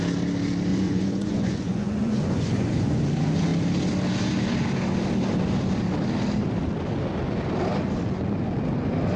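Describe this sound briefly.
Mud truck engines running as the trucks drive through a flooded mud pit.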